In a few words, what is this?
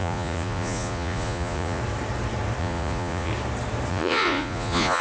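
dog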